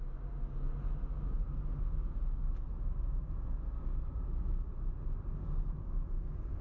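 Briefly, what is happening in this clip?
Inside the cabin of a 2003 Ford Fiesta Supercharged under way, its supercharged 1.0-litre engine running with a steady drone over road rumble.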